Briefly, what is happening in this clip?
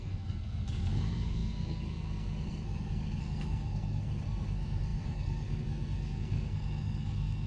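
Custom airboat's 383 stroker small-block Chevy V8 and its propeller running on the river.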